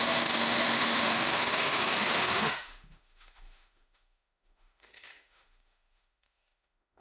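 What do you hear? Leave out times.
Cordless drill-driver driving screws down through old floorboards into the joists and a new timber brace: several short bursts.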